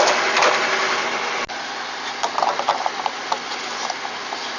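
A fuel pump nozzle is handled and hung back on the pump, then a car's fuel filler cap is screwed shut with a quick run of ratchet clicks about two and a half seconds in. Steady noise runs underneath.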